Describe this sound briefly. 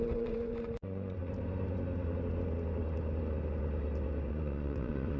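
Sport motorcycle engine running at road speed over wind rush.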